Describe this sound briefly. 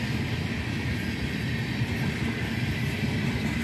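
Freight train's tank cars rolling past close by: the steady noise of steel wheels running on the rails.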